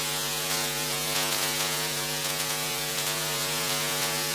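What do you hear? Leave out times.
Handheld angle grinder running at speed, a steady, even hum with a high hiss above it.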